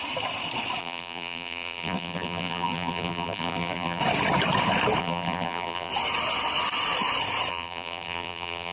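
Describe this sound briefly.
Scuba breathing heard underwater.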